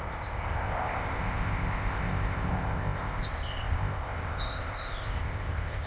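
Steady low outdoor rumble with a hiss over it, and a few short bird chirps that come in about halfway through and again near the end.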